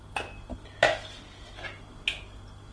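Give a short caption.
A spoon scooping thick Greek yogurt out of a tub into a bowl, knocking against the rim and the tub.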